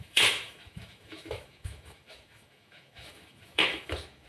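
Hands kneading and pressing soft flour dough on a ceramic plate: quiet squishing and light knocks, with two short sharp sounds, one about half a second in and one near the end.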